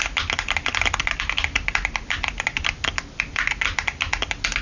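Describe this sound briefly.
Typing on a Poseidon65 (BM65) mechanical keyboard fitted with Moondrop Tessence switches and Domikey x Glove Fading Cherry-profile dye-sub keycaps.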